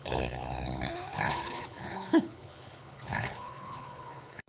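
Pig grunting several times at close range, with a short sharp sound about halfway through.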